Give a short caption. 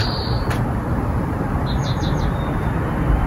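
A small bird calling over and over.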